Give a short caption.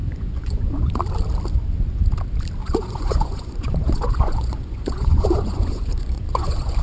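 Kayak paddle strokes splashing and dripping in calm water.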